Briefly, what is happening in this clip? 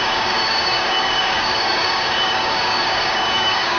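Cordless drill running steadily under load as it bores into the car's steel front frame rail, drilling out a spot weld, with a high motor whine.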